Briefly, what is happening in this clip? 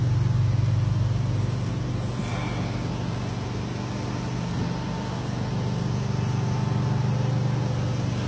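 Tow truck's engine idling, heard inside the cab.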